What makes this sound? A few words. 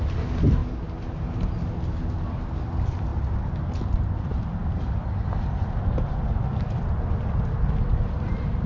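dog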